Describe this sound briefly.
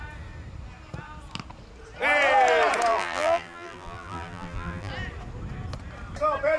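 Men's voices shouting and cheering as a penalty goal goes in.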